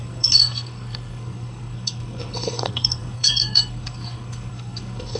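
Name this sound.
spoon and bowl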